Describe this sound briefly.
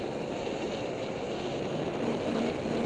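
Dirt bike engine accelerating along a trail, its pitch climbing through the gears in several pulls, with easing off between them.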